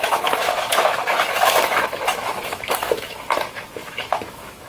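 Paper fries carton rustling and crinkling as a hand digs out fries, with many small sharp crackles. It is busiest in the first couple of seconds and thins to scattered clicks after about three and a half seconds.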